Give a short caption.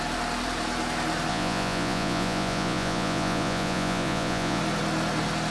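Suzuki GSX-S750's inline-four engine idling steadily on freshly fitted iridium spark plugs, sounding smoother and a little more crisp.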